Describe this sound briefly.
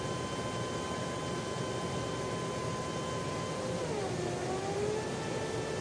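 Jet aircraft in flight: a steady rush of engine and air noise with a high whine.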